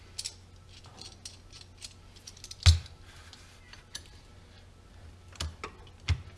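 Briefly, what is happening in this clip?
Light metallic clicks and clacks of hand tools and the variator fan being handled on a GY6 150 engine's CVT side.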